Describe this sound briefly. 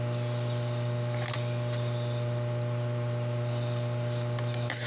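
Steady low electrical hum, the loudest thing throughout, with scattered sharp clicks and brief rustles as hair is handled.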